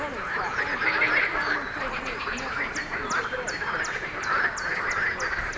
Croatia, Plitvička Jezera - frogs plitvička jezera national park
lots of frogs at a lake in plitviĉka jezera national park.